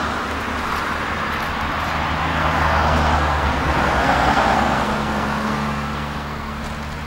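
Distant engine noise of a Boeing 747-400 climbing away: a steady rushing with a low hum underneath. It swells about three to five seconds in, then slowly fades.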